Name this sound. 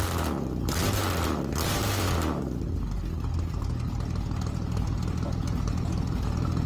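car exhaust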